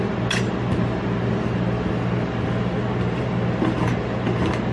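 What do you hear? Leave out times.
Metal spatula scraping and tapping on the frozen steel plate of a rolled-ice-cream pan as the ice cream layer is smoothed.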